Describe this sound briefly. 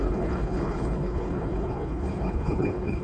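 Historic tram running on rails.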